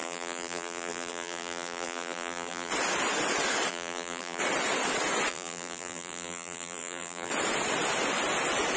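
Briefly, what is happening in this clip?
Large table band saw running and cutting through old, weathered timber, a steady even noise.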